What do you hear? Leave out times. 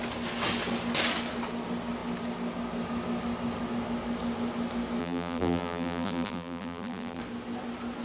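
A steady low hum.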